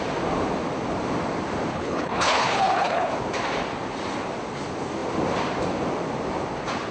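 Hurricane-force wind with driving rain, blowing hard and without a break, with a stronger gust about two and a half seconds in.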